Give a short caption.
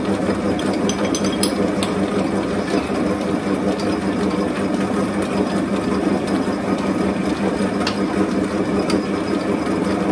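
South Bend lathe running steadily, its chuck spinning while a long drill bit is fed into the workpiece from the tailstock: a continuous mechanical hum with a few faint ticks.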